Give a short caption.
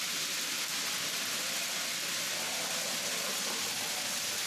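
N gauge model trains running on the layout's track.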